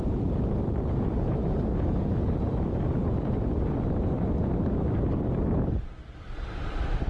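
Frigidaire dehumidifier running, its fan's airflow rushing steadily and loudly across the microphone held just above the unit. The rush drops out briefly about six seconds in, then returns.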